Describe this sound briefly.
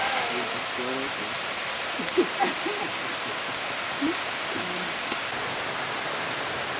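Waterfall pouring into a pool: a steady, even rush of falling water.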